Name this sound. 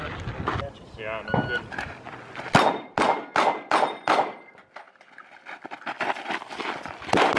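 rifle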